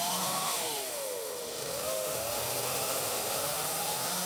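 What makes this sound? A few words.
chainsaw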